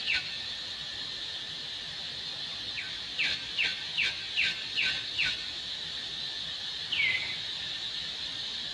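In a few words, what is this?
animal call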